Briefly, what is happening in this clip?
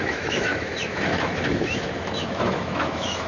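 John Deere 24T PTO-driven square baler running, its chains, sprockets and plunger clattering with many rapid clicks and squeaks.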